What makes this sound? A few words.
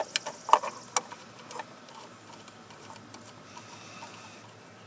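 hand tools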